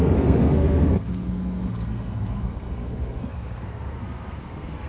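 Inside a moving Chicago 'L' train car: loud rumbling ride noise that drops suddenly about a second in to a quieter, steady hum with a low drone.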